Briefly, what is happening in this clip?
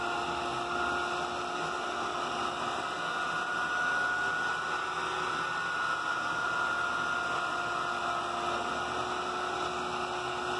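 Handheld electric belt sander running steadily with a constant whine, its belt grinding the trimmed edge of a clear plastic Waiex canopy.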